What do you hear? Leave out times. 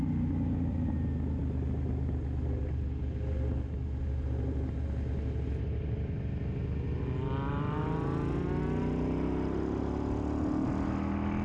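Sport motorcycle engine with an aftermarket exhaust, heard from the bike itself while riding.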